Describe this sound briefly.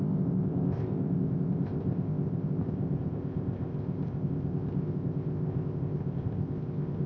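Airbus A330 cabin noise while the airliner rolls on the ground: a steady, even rumble of the jet engines and airframe, heard from a window seat over the wing. It holds level throughout, with no spool-up to full power.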